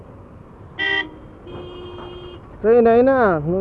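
Vehicle horns honking in road traffic: a short, loud toot about a second in, then a longer, quieter steady horn tone, over the low rumble of traffic. A man's voice comes in near the end.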